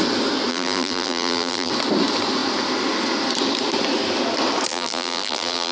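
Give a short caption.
Passenger train running, heard from inside the coach: a steady rumble.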